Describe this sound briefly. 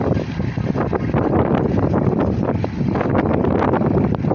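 Wind buffeting the microphone over a steady low rumble, in uneven gusts.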